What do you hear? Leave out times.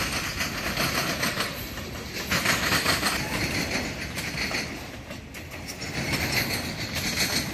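Freight train cars rolling past, a steady rumble of steel wheels on rail with the clickety-clack of wheels crossing bolted rail joints.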